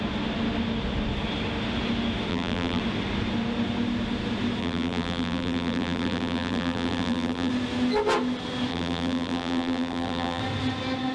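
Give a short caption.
Freight train hauled by twin VL-class diesel locomotives passing at speed, the engines running with a steady low hum and the loaded wagons rolling and rattling along the track.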